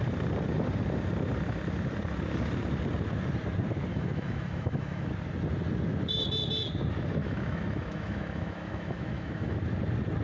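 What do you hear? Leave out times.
Riding on a motorcycle.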